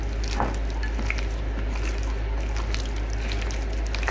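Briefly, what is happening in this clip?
A hand squishing and mixing marinated boneless chicken pieces in a glass bowl, working rice flour and corn flour into the wet marinade: soft wet squelching with a few sharp clicks.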